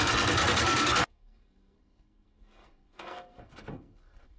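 Cordless power shear cutting a sheet-steel floor patch panel: a loud, rapid, even chatter that cuts off abruptly just over a second in. Then quieter scattered knocks and rubs of the thin steel panel being handled and laid into the floor.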